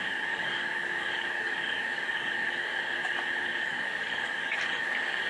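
Insect chorus: a steady high trill with a second chirp pulsing about twice a second above it, and a few short sharp clicks near the end.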